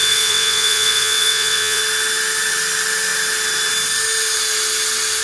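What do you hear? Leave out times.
Cordless drill in high gear running at a steady speed while a twist bit bores a pilot hole into a block of wood, a steady whine over the hiss of the bit cutting.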